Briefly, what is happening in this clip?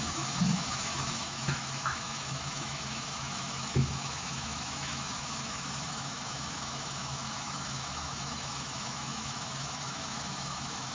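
Bathroom tap running steadily into a sink basin.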